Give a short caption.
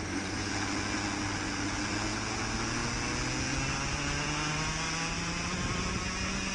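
Cadet kart engine heard from on board, its pitch dropping as the kart slows for corners and climbing again on the straights.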